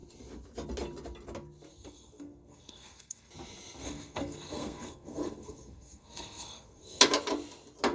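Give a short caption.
Ratchet wrench clicking in irregular spells as a bolt is loosened under the car, mixed with sharp knocks of metal parts being handled.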